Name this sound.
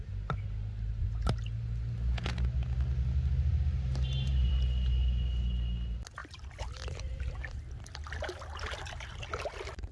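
mallet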